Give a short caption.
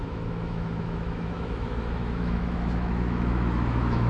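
A car engine running as it passes on the road.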